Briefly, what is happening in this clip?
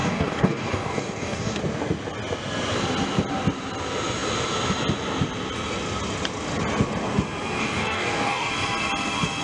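Electric multiple unit passing through the station at speed.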